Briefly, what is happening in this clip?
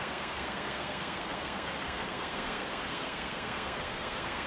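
A small mountain-stream waterfall pouring into a rocky pool: a steady, even rush of water.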